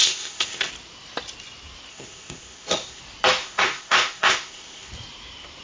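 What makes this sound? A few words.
wood chopping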